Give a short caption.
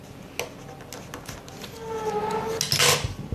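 Small plastic parts clicking and tapping as they are handled on a tabletop.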